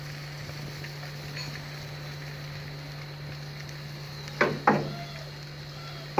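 A steady low hum, then a few sharp clicks and knocks in the second half as a gas cooker's burner control knob is gripped and turned.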